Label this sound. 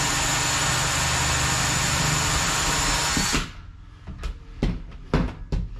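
drill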